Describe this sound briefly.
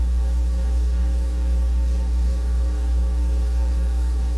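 Steady electrical mains hum with faint static hiss and no other sound, as on the soundtrack of a silent film.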